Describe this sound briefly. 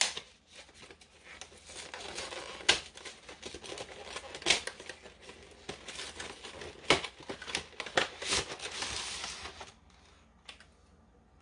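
Plastic wrapping and cardboard packaging of a Pokémon card collection box being handled and opened.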